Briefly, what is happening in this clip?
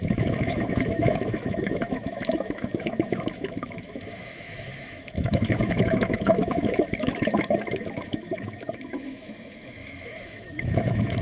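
Scuba diver's exhaled bubbles from the regulator, heard underwater.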